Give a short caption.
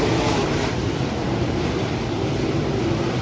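A field of dirt-track modified race cars running at speed around the oval.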